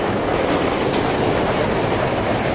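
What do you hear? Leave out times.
Rain falling on a corrugated metal roof, a steady, even rush of noise that does not let up.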